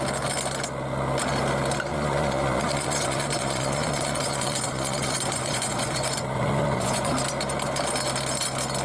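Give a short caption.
Small auger drill rig running steadily, its engine humming under load while the auger turns and grinds into the ground with a constant rattle; the engine note swells briefly a few times.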